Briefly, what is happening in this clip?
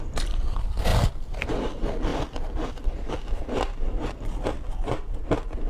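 A person biting and chewing dense reshaped purple ice coated in milk powder, close to the microphone: a continuous run of crisp crunches.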